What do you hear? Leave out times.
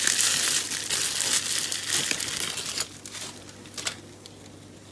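Plastic bubble wrap crinkling and crackling as gloved hands unwrap a small vinyl figure.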